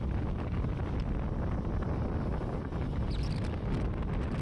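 Loud, steady wind buffeting on the microphone, a continuous low rumble with no let-up.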